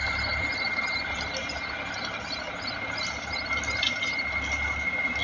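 Steady low rumble of a running engine, with a constant high-pitched whine over it and a few faint ticks.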